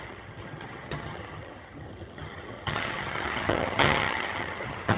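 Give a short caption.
Cycle-ball (Radball) play in a gym hall: the ball is struck by the players' bicycle wheels and knocks against the boards.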